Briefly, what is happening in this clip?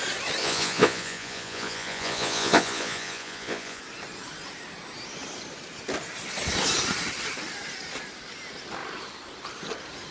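Vintage 2WD 1/10-scale electric RC stadium trucks with modified motors racing on a dirt track. Motor whine and tyre hiss swell and fade as the trucks pass, with several sharp clacks from trucks landing and striking the track.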